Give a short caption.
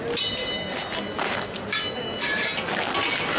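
Steel swords clashing against each other and against a round metal buckler in a sword-and-buckler bout: a quick, irregular series of metallic clangs and clinks, some ringing on briefly.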